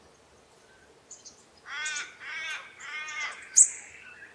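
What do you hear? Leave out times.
Several Australian woodland bird species calling over one another.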